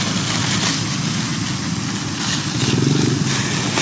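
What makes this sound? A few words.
engine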